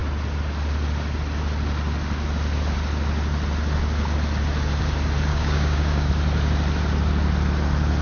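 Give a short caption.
Motor cruiser's engine droning low and steady as the boat passes, under a broad rushing noise of water and air.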